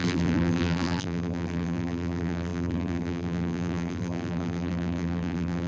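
A vehicle running with a steady low rumble, after a louder, noisier stretch that cuts off abruptly about half a second in.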